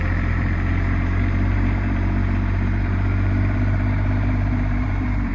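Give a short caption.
RK25 compact tractor's diesel engine idling steadily.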